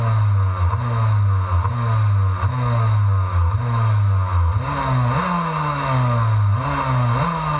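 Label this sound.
kart engine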